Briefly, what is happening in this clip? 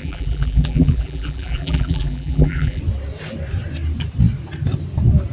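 Crickets chirring in a steady high trill that breaks off briefly a few times, over the rustle and crinkle of a plastic bag being handled, with a few sharp clicks.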